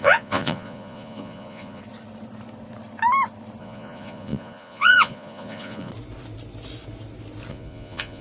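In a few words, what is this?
animal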